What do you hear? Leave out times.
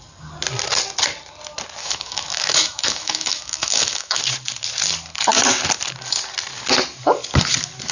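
Clear plastic sticker packet crinkling and tearing as it is cut open with small scissors and the sheet is pulled out: irregular rustles and crackles that start after a short quiet.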